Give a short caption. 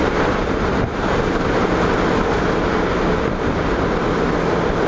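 Touring motorcycle cruising at road speed: a steady engine drone under heavy wind rush across the microphone.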